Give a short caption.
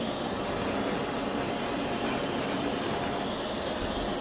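Shop vacuum running steadily with a rushing noise and a faint motor hum.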